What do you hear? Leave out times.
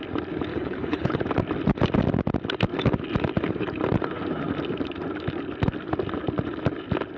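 Mountain bike ridden down a snowy trail, heard from a camera mounted on the bike or rider: a steady rush of wind on the microphone with frequent knocks and rattles as the bike goes over bumps.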